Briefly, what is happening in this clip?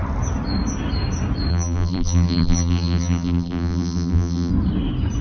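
Songbirds singing.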